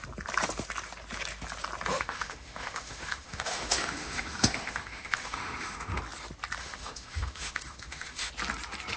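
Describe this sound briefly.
A litter of puppies eating together from a stainless steel puppy-feeding bowl.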